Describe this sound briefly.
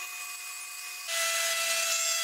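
A bandsaw running with a steady whine as small wooden blanks are fed through it.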